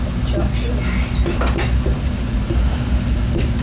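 Dry-erase marker writing on a whiteboard: a string of short, faint squeaking strokes as a word is written out.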